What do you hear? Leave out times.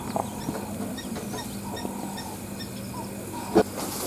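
Birds calling.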